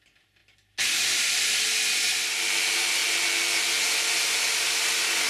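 Electric jigsaw sawing a curved profile out of a sheet of board: a steady sawing noise over the motor's hum. It starts about half a second in and cuts off abruptly near the end.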